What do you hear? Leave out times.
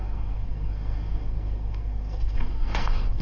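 A few light clicks and taps of small parts being handled.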